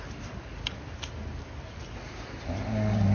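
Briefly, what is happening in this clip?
A woman eating: sharp wet clicks and smacks of the mouth while chewing.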